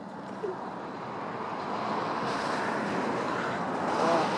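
A vehicle passing on a wet road: the hiss of its tyres on wet asphalt grows louder over about four seconds.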